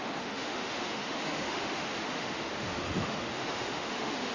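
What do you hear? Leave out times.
A river in flood, swollen by record rainfall, rushing through standing waves and whitewater in a loud, steady, even rush of water.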